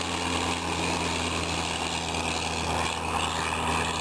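The 110-horsepower rotary engine of an Avro 504K biplane droning steadily in flight as it passes overhead.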